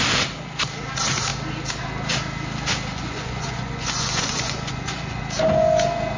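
A New York City subway train running slowly with a steady low hum, broken by repeated short bursts of hiss. Near the end comes a two-note falling tone.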